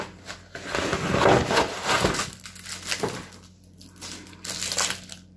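Cardboard mailer envelope and a plastic-wrapped diamond painting kit being handled: irregular crinkling and rustling of cardboard and clear plastic, with short pauses, loudest about one and a half seconds in.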